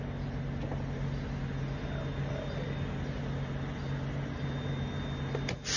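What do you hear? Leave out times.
Semi-truck's diesel engine idling with a steady low drone.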